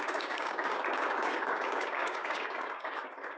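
Audience applauding: many hands clapping densely and steadily, cutting off suddenly near the end.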